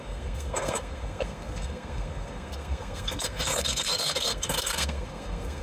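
Rubbing and scraping from hands working at the ATV's rear tyre and wheel, loudest for about a second and a half midway through, over a low steady hum.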